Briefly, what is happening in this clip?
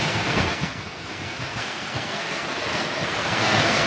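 Wind buffeting the microphone over the rush of open sea around a sailing catamaran under way. The noise is steady and fairly loud.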